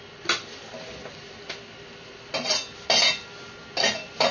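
Sharp metallic clicks and short scrapes as wire leads are pulled off the mains transformer inside a metal amplifier chassis: one click about half a second in, then a run of clicks and scrapes in the second half.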